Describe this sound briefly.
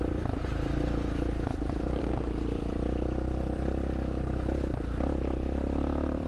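ATV engine running as the quad is ridden, its note rising and falling with the throttle, with some clatter from the machine over rough ground.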